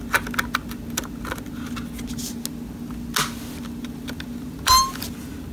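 Small plastic and metal clicks and taps of hands working in a laptop's open RAM bay, with two sharp louder clicks about three and a half and five seconds in, the second with a brief metallic ring, over a steady low hum.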